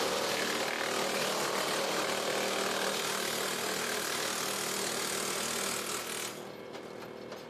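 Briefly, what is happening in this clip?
WoodMaxx WM-8M PTO-driven 8-inch wood chipper running off a tractor.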